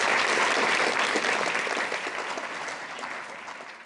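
Audience applauding, many hands clapping at once; the applause fades steadily and is cut off near the end.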